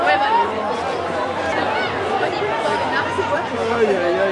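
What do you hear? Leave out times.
Match-side sound of a women's football game: several voices calling and shouting at once, many of them high, over steady background chatter from the pitch and the stands.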